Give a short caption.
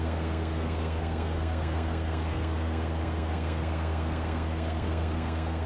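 Cessna 172's piston engine and propeller running steadily in flight, a loud unbroken drone with a strong low hum and a rushing noise over it.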